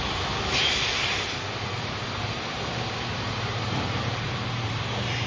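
Biscuit X-fold wrapping machine and its belt conveyor running with a steady mechanical hum, and a short louder hiss about half a second in.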